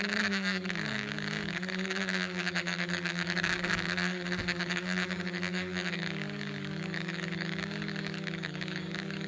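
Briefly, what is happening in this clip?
F450 quadcopter's electric motors and propellers droning in flight: a steady hum with a rushing hiss of prop wash.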